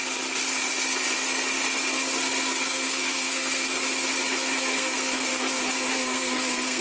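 A 1600-watt electric blender's motor runs flat out in the small grinding jar, a steady whine over a loud rush, grinding whole dry spices such as garam masala and cinnamon.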